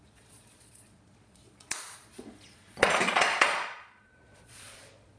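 Seeds shaken from a small container into a glass bowl of chopped fruit: a sharp clink about one and a half seconds in, then a louder pouring rattle lasting about a second, and another small click near the end.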